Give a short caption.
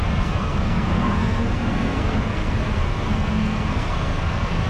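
Vehicle engine idling close by, a steady low rumble, with street traffic around it.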